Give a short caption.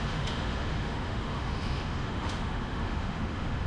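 Street ambience with a steady low rumble of traffic and a few faint clicks.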